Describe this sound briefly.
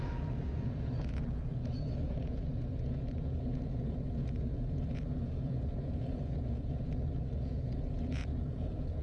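Steady wind rumble on the microphone of a bike-mounted camera, with road-bike tyre noise on tarmac, riding into a headwind.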